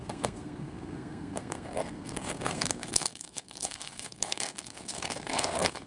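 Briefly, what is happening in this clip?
Foil wrapper of a Pokémon trading-card booster pack being torn open and crinkled by hand.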